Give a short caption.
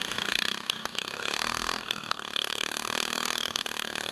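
Riding lawn mower engines running and revving up and down, heard from a helmet camera on one of the racing mowers, with frequent knocks and rattles from the bumpy ride over dirt.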